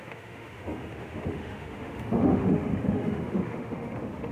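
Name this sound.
thunder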